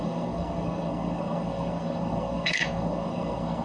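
Air conditioner running with a steady hum, broken once about two and a half seconds in by a short sharp click.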